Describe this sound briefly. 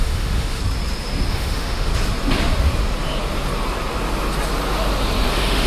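Street traffic with a box truck driving past.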